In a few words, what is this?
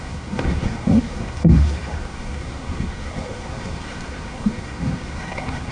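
kayak hull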